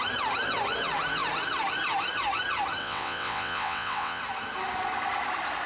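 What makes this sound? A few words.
police siren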